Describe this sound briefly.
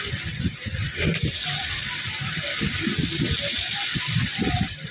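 CO2 laser cutter's gantry motors buzzing and whining in short rising and falling tones as the laser head traces small curved cuts in a plastic sheet, over a steady hiss.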